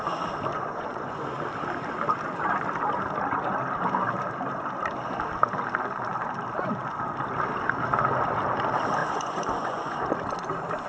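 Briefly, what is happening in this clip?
Underwater ambience picked up through a camera housing on a reef.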